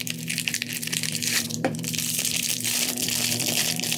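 Cardboard blind box being torn open and the foil pouch inside crinkled and crushed in the hands: a dense, continuous crackling rustle.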